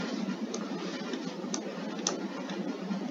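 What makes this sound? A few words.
stylus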